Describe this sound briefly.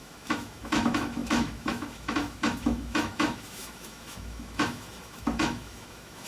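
Paintbrush dabbing and tapping against a stretched canvas on an easel.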